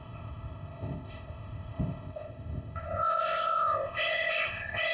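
Peafowl calling: after about three seconds of quiet outdoor background, one long loud call, then two short, arching honking calls in quick succession.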